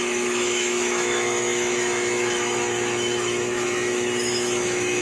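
Combination woodworking machine's planer running steadily, a constant motor and cutter-block hum with a hiss above it, while a long wooden board is fed through.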